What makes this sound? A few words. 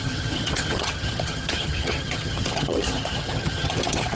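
chip eating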